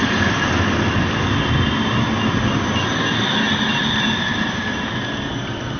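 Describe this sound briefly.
CAF Urbos 3 light-rail tram passing close by, a steady high whine over the rumble of its wheels on the rails.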